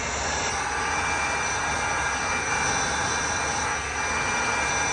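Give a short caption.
Electric heat gun running steadily, its fan blowing a constant rushing whoosh with a faint whine, while it is held against lacquered wood to clear white blush from the finish.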